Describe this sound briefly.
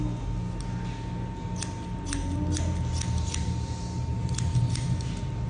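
Hair-cutting shears snipping hair over a comb: a dozen or so short snips at uneven intervals. A faint steady hum runs beneath.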